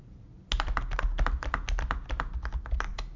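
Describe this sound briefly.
Fast typing on a lubricated membrane keyboard.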